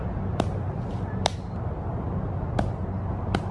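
About five sharp knocks, a second or so apart, from a hand tool striking the dirt while St. Augustine sod pieces are set into bare soil. They sound over a steady background hiss and low hum.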